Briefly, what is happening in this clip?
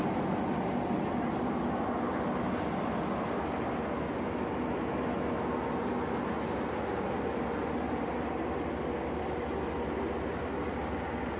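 Power paddy thresher running steadily with a continuous mechanical drone while rice sheaves are fed into it and threshed.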